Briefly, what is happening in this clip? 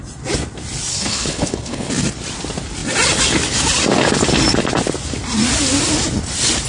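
Coleman Skydome tent door zipper being drawn open in several rasping pulls, with the tent's nylon fabric rustling.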